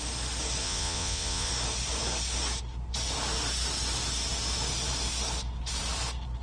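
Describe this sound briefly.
Gravity-feed airbrush spraying thinned white paint onto a model, a long steady hiss.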